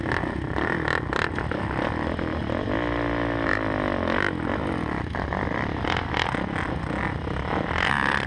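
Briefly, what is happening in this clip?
Sport quad (ATV) engines idling steadily.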